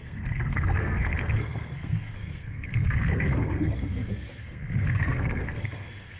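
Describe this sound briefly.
Scuba diver breathing through a regulator underwater.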